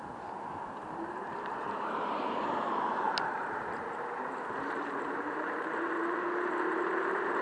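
Joyor S5 electric scooter's motor whining as the scooter speeds up, the tone rising slowly in pitch over a steady rush of wind and road noise.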